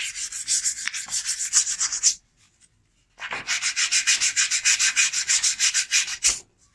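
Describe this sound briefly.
Sandpaper rubbed by hand over a newly shaped rifle grip piece, in quick, even back-and-forth strokes.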